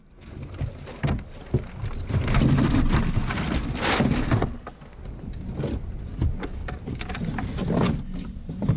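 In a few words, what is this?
alligator hauled aboard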